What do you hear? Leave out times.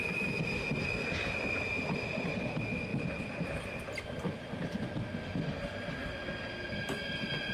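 A passenger train rolls past at close range with a dense rumble.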